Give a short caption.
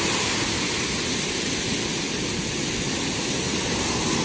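Ocean surf breaking and washing up a sandy beach.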